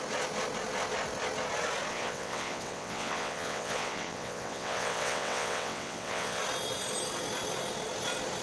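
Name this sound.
gas torch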